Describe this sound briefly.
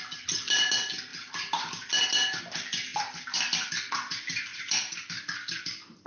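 Fork whisking egg in a ceramic bowl: fast clinking strokes of metal against the bowl, which rings after each hit.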